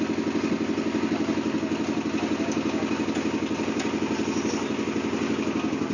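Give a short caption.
Engine of a sawmill running steadily with a fast, even beat.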